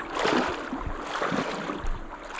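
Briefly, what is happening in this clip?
River water sloshing and splashing in irregular bursts as someone wades and works a landing net through a shallow pool.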